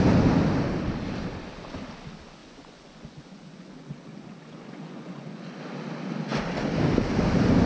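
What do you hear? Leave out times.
Sea waves breaking and washing up a sandy beach, with no shingle rattle.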